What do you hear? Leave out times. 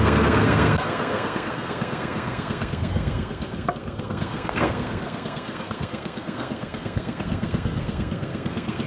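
Kubota M6040SU tractor's diesel engine running steadily under load while its rotary tiller works through flooded paddy mud.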